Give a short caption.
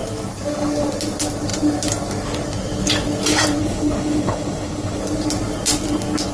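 Mustard seeds popping in hot oil in a wok.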